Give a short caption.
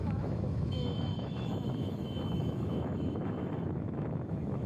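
Wind buffeting the microphone, with heavy rain and road noise, while moving across a bridge in a downpour.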